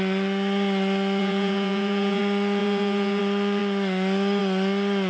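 Stihl two-stroke chainsaw running at high revs while cutting into the wood of a stump. The engine pitch sags briefly a few times, most deeply near the end, as the chain loads up in the cut, then recovers.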